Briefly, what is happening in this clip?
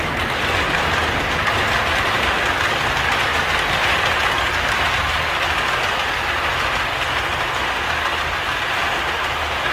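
Model train of Roco SBB EW IV coaches running along the layout track.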